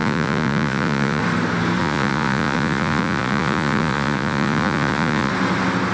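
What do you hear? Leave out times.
A farm tractor's diesel engine runs steadily.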